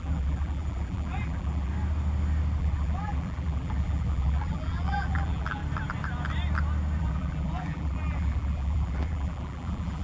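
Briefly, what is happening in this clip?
A steady low rumble with faint, distant voices of players calling out on the field every so often.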